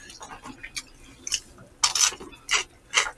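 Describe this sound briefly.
Jjamppong (spicy Korean noodle soup) being eaten.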